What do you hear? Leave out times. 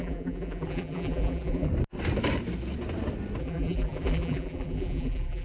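Jeep Wrangler JK Rubicon crawling uphill in four-wheel-drive low with the rear differential locked: engine running under load as the tyres work through rutted snow, with frequent knocks and rattles from the vehicle.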